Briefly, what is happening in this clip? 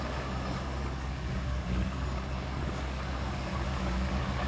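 Heavy diesel engine of earthmoving equipment running steadily, with a deep, even engine note.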